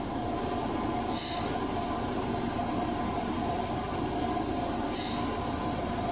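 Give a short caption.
Steady hum inside a car cabin while the car stands in traffic.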